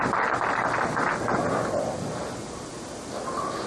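Audience applauding a strike in a bowling centre, the clapping densest in the first second or so and then settling into a steady patter.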